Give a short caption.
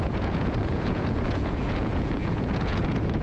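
Shatabdi Express train running at speed, recorded on board: a steady rush of wind buffeting the microphone over the running rumble of the coach.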